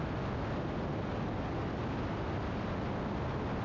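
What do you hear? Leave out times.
Harley-Davidson motorcycle cruising at steady road speed: the engine's low, even running sound mixed with a constant rush of wind on the microphone.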